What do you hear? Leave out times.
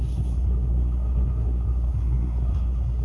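Steady low rumble of an idling diesel truck engine.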